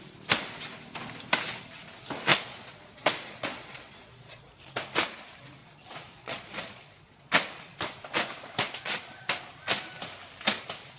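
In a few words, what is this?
palm fronds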